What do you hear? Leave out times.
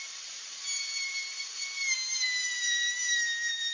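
Dong Cheng DMR02-12 electric plunge router running and cutting along the edge of a wooden frame: a steady high whine that sags slightly in pitch as the bit takes load.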